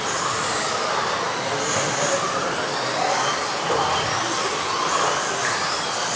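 Several electric 1:10 off-road RC buggies racing on an indoor carpet track: high-pitched motor whines rising and falling with the throttle, over a steady hiss of the cars running, echoing in the hall.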